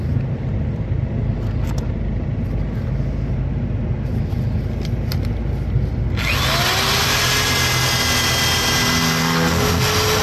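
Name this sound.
drill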